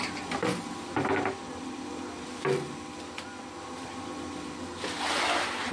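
Semi-automatic hydraulic fly ash brick press running with a steady hum, broken by several sharp metallic clanks and knocks, the loudest about two and a half seconds in. A rushing hiss comes near the end, and the sound cuts off abruptly.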